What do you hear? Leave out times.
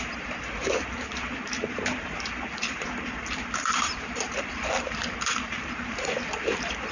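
Eating by hand from a steel plate: fingers squish and mix rice with dal and vegetable curry, along with chewing.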